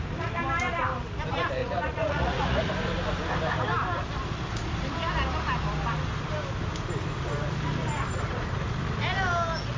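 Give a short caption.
Indistinct voices of people talking at a market stall over a steady low rumble of traffic noise.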